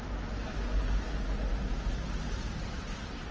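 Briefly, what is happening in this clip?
Road traffic: a vehicle passing on a town street.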